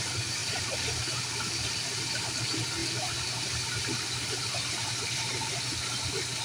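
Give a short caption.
Steady rush of water running and splashing into a small garden fish pond, an even hiss that does not change.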